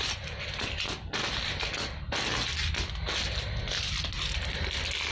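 Small plastic bags of diamond-painting drills crinkling in short, irregular rustles as they are picked up and set down by hand.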